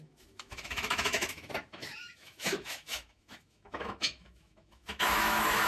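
Quick runs of hand strokes rubbing on wood. About four and a half seconds in, a power tool starts and runs steadily at full speed.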